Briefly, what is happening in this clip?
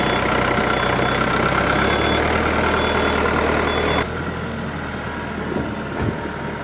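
Yanmar compact tractor's diesel engine running steadily, its sound changing abruptly several times. A high, regular reversing alarm beeps in two long runs.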